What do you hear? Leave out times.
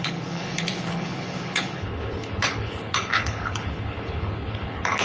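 Spoon clicking against the sides of a bowl while stirring a rice-and-gram-flour batter.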